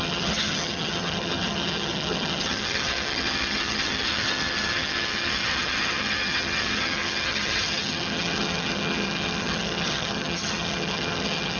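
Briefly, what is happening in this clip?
Multi-blade panel rip saw running and ripping wood panels: a loud, steady mix of hiss and whine over a low hum.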